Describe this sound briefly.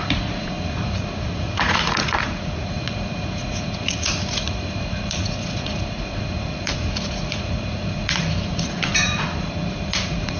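Crisp snaps of young wild fern (paku remudang) stems and shoots being broken off by hand.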